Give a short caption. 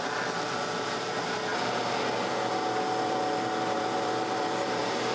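Surface grinder running, its grinding-wheel spindle turning at speed with a steady hum and a few faint even tones.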